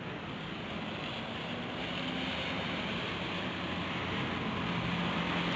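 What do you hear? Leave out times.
Vehicle engines rising and falling in pitch over a steady hiss of rain and tyres on a wet road.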